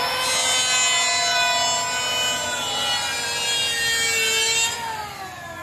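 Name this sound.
power tool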